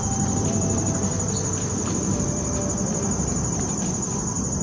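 Insects trilling: a steady, finely pulsing high drone that does not let up, over a low steady background rumble.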